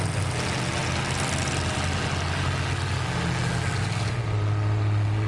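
Full-size pickup truck engines running with a steady low drone as the demolition derby trucks move in the mud pit. A brighter rushing noise over the engines drops away about four seconds in, leaving only the drone.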